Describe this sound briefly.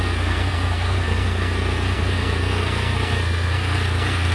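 Triumph Sprint GT 1050's inline three-cylinder engine idling steadily.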